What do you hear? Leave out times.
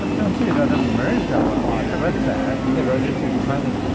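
Steady rushing of the Bellagio fountain's water jets spraying, with a crowd talking in the background.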